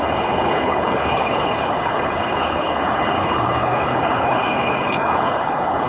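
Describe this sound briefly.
Pickup truck burning.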